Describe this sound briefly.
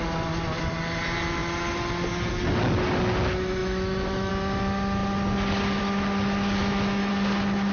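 Derestricted Derbi DRD SM Limited 50cc two-stroke engine running at high revs under way.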